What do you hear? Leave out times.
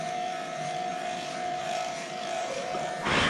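Electric dog-grooming clippers running steadily as they cut through a matted coat, with a couple of brief knocks.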